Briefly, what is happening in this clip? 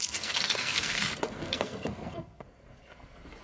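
A car tyre rolls over and crushes objects on asphalt in three separate crushes.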